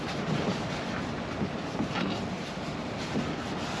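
Alcohol prep pad being rubbed back and forth over a car's strut-tower panel, a steady scrubbing hiss with a few small ticks.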